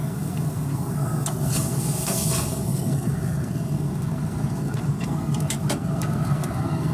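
A metal spatula scraping and clicking on a hot grill grate as swordfish steaks are lifted off, with a brief sizzle about two seconds in, all over a steady low hum.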